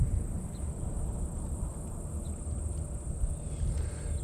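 Insect chorus: a steady, high-pitched trilling that does not change, over a low rumble of wind on the microphone.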